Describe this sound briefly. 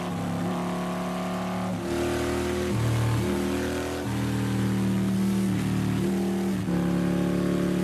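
Harley-Davidson Milwaukee-Eight 114 V-twin, fitted with a 002 cam and a Dr. Jekyll & Mr. Hyde slash-cut variable exhaust, running and being revved. The engine note holds steady.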